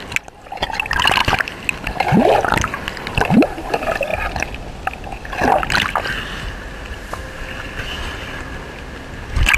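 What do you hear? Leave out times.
Water gurgling and sloshing around an action camera as it moves underwater and breaks the surface, with repeated sharp knocks and a few loud splashing strokes.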